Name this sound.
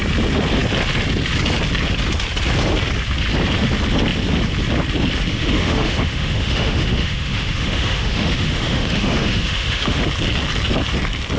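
wind noise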